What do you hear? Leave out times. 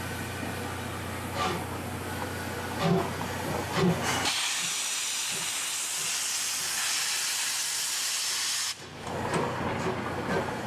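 JNR Class C58 steam locomotive.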